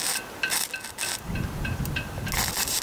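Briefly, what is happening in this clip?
Stick-welding arc powered by two 12 V car batteries in series, burning a thin 1.6 mm stainless steel rod: an irregular crackling and spitting with many sharp pops.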